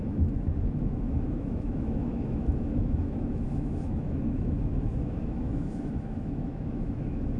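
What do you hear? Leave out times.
Car driving along: a steady low rumble of road and engine noise with no sharp events.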